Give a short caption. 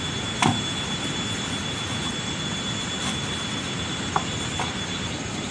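A kitchen knife cutting raw meat on an aluminium tray, with scattered short sharp taps of the blade against the tray over a steady hiss.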